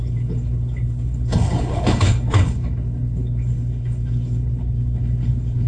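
A steady low hum, broken about one and a half seconds in by a short burst of handling noise and two sharp knocks a third of a second apart.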